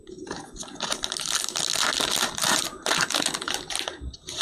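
Foil wrapper of a Panini Select football card pack being torn open and crinkled by hand. It is a dense crackling that starts about a second in, comes in several spells, and is loudest around two seconds in.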